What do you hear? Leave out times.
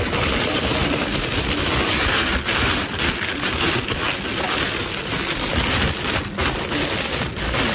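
A clear plastic bag crinkling and rustling as it is pulled off a camera by hand, with a constant run of small irregular crackles.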